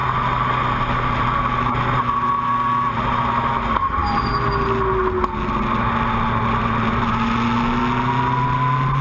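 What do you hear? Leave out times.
Sport motorcycle engine at high road speed. Its pitch climbs steadily as the bike accelerates.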